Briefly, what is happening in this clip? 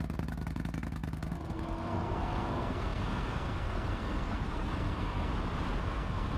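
Victory Octane's liquid-cooled V-twin idling steadily.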